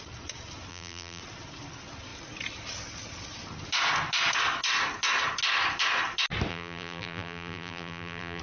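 Eggs being cracked into a wok of hot oil: a sharp crack of shell under half a second in, then a quick run of short, loud sizzling hisses about three and a half seconds in that cuts off suddenly, over a low steady hum.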